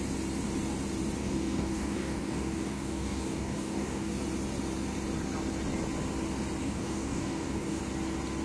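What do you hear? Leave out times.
Engine of a passenger motor boat running steadily at cruising speed: a constant loud drone with an unchanging hum, over a steady hiss.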